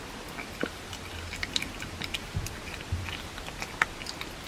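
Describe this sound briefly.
A domestic cat chewing raw meat: quiet, irregular wet clicks and smacks of its teeth and jaws.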